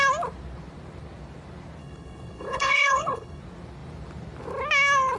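A domestic cat meowing three times, about two seconds apart, each a short call of even pitch.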